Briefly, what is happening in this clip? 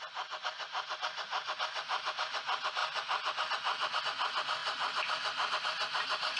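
Model steam locomotive of the Danish DSB Litra N class chuffing in a quick, even rhythm as it pulls away with a coach.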